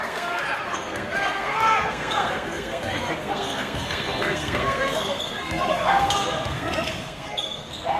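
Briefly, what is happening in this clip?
Live basketball game echoing in a large gymnasium: a ball bouncing on the hardwood floor under the shouts and chatter of players and spectators.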